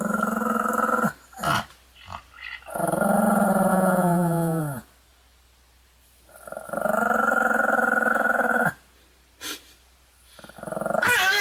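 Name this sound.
dog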